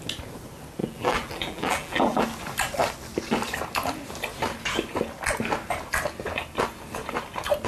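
Close-miked chewing of a mouthful of raw beef, with many short, irregular wet clicks several times a second.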